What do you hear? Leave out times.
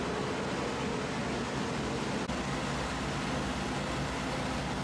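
Ferrovie Appulo Lucane narrow-gauge diesel train running steadily.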